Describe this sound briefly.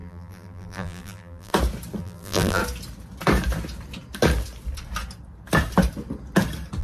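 Repeated sharp knocks and thuds of old bricks being worked loose from the top of a crumbling brick wall.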